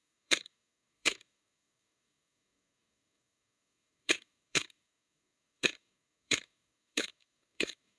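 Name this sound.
airsoft gun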